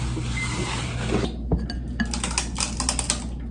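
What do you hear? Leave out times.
A silicone spatula beating egg whites into meringue by hand in a ceramic bowl.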